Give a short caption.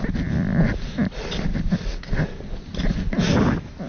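A hiker's footsteps crunching on packed snow, with heavy breathing close to the microphone.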